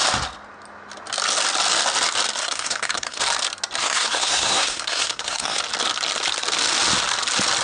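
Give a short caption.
Paper towels rustling and crumpling in hands handling a hot enamelled cast-iron pot, with a few sharp knocks and clinks.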